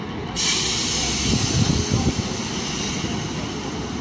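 A sudden, steady hiss of compressed air from a diesel multiple unit's air system, starting about half a second in, over the low rumble of idling diesel train engines.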